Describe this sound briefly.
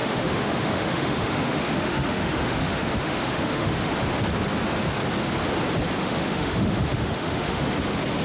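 Hurricane Ida's eyewall wind and driving rain making a loud, steady roar, with the wind buffeting the microphone.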